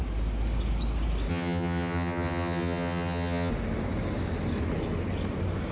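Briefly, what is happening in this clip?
Street traffic: vehicles passing on a road, over a constant heavy low rumble.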